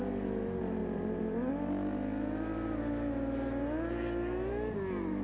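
Motorcycle engines running: over a steady low engine drone, one engine's pitch climbs slowly for a few seconds, then drops about four and a half seconds in.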